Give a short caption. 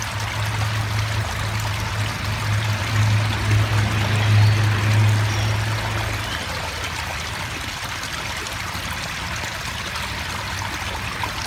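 Steady trickle of running water into a garden koi pond.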